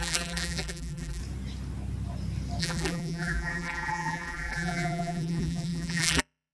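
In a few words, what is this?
rooster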